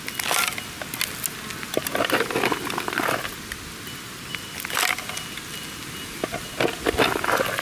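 Small tin can scooping dry, gravelly soil from the bottom of a post hole and tipping it onto a dirt pile: scattered scrapes and crunches of dirt and small stones. The loudest come about half a second in and about five seconds in.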